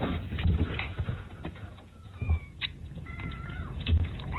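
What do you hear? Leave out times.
Kittens mewing over and over in short, high calls that rise and fall, during feeding time. Soft clicks and knocks come before and under the mewing.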